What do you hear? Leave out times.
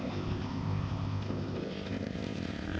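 Dirt bike engines running hard, their pitch rising and falling again and again as they rev up and drop back.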